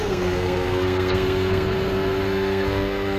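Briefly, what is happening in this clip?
Small-displacement sport bike's engine heard from onboard at racing speed, held high in the revs.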